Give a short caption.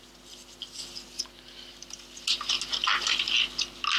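Nitrile gloves being pulled onto the hands: a crinkly rustling with a few sharp clicks.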